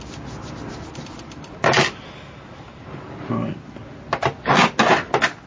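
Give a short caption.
Brass clock-movement plate and small steel and brass parts being handled and set down on a desk during disassembly: sharp metallic clacks and taps in short clusters, with faint light ticking between them.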